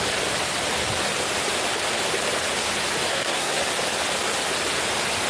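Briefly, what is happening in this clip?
Water cascading down the stone tiers of a stepped fountain into a shallow pool: a steady, unbroken rushing splash.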